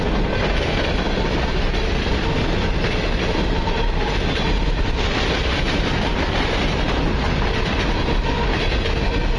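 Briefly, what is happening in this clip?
Covered hopper cars of a long freight train rolling past close by: a steady rumble of steel wheels on rail, with clickety-clack as wheels cross rail joints.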